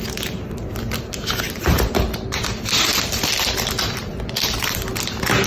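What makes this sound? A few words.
plastic packaging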